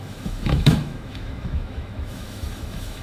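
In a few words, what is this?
cutting board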